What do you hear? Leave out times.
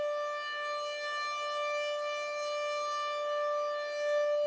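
Super Sirex outdoor warning siren sounding a steady, unwavering tone with strong overtones.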